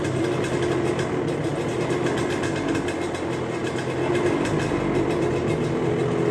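Suzuki Satria single-cylinder two-stroke engine idling steadily, slightly louder in the second half. It is running smoothly after its worn piston was replaced to cure a noisy engine.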